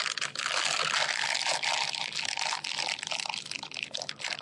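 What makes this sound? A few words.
plastic bag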